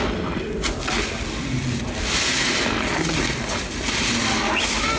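A soap-soaked black sponge squeezed and wrung by hand in soapy water: wet squishing of the sponge and its lather, with a few sharp clicks and one longer, louder squeeze about halfway through.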